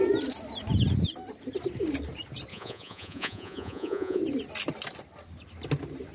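Domestic pigeons cooing in low, repeated phrases, with chicks peeping in short high notes. There are a few small cracks as eggshell is picked off an egg by hand.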